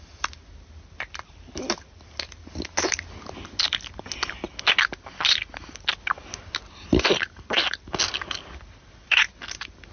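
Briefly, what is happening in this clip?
Play-acted eating noises made by mouth: an irregular string of short crunchy chomps and chewing sounds.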